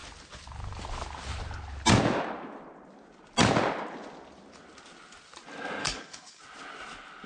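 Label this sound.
shotgun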